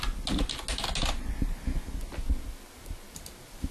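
Typing on a computer keyboard: a quick run of keystrokes in the first second or so as a password is entered, then a few scattered clicks.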